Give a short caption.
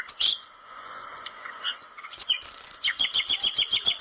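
A flock of budgerigars chirping and chattering.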